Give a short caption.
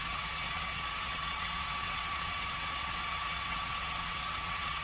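Laser engraver running while its 30 W LT-K30 diode laser cuts through a 20 mm wooden strip: a steady hiss of the air assist and fans with a held whine.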